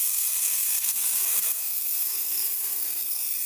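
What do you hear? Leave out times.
Gas blowtorch flame hissing steadily as it heats a small can crucible of scrap aluminium to melt it.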